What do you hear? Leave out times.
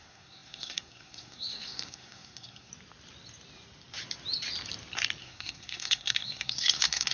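An egg frying in a small metal pan on a can stove, sizzling with many small pops.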